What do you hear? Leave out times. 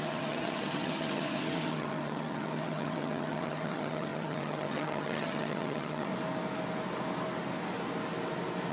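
São Paulo Metro Line 1 train standing at an underground platform with its doors open: a steady hum from the train.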